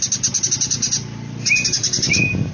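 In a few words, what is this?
sparrow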